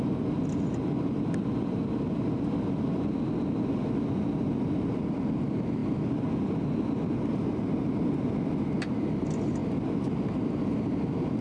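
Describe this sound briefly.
Steady roar inside the passenger cabin of a Boeing 737-700 on approach with flaps extended: its CFM56-7B turbofan engines and the rushing airflow.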